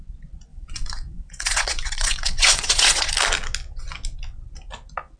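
Crinkling, crackly rustle of a trading-card pack being opened and its cards handled, loudest in the middle, with scattered light clicks of card edges toward the end.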